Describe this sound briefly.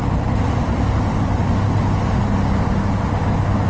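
Inland motor barge's diesel engine running steadily under way, a low drone with a constant hum.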